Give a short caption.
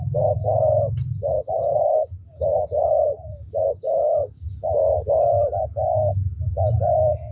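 Spotted doves cooing.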